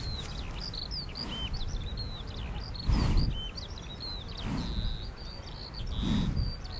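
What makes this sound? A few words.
birds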